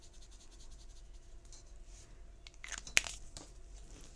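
Brush pen tip scratching lightly on paper, then a brief burst of rustling and a sharp click about three seconds in as the pen is set down and a paintbrush picked up.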